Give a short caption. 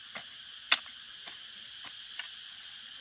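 Insects chirring steadily in the background.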